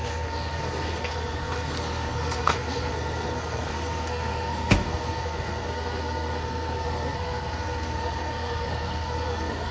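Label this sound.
garbage truck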